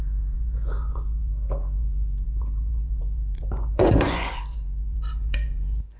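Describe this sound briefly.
Close-miked eating and drinking sounds: small wet mouth clicks, and sips from a glass of cola.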